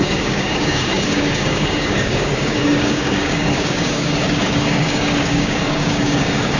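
Steady machine hum and air noise from the CNC oscillating knife cutter's vacuum hold-down blower running, with a faint low tone that swells and fades.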